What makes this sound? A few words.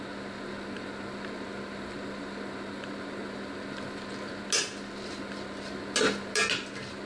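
saucepan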